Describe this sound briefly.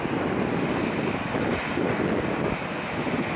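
Twin turboprop engines and propellers of an ATR 72 on final approach, a steady drone with a faint whine, continuing as the aircraft comes in to land.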